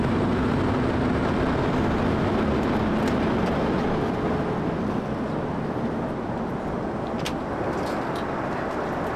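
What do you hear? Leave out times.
Steady cabin noise of an Airbus A340-300 airliner: the drone of engines and rushing air heard from inside the passenger cabin.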